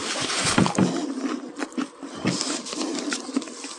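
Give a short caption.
A person chewing a mouthful of crescent-roll pizza snack, with soft mouth noises and scattered small clicks.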